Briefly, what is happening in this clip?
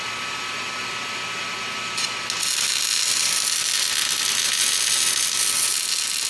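Arc welding on a steel corner post.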